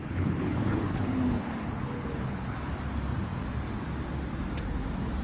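Steady hum of road traffic: cars driving along a city street.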